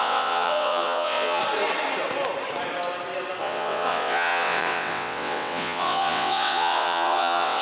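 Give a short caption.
Live sound of a futsal game in an echoing sports hall: players' shouts and calls mixed with sharp kicks and bounces of the ball on the hard floor.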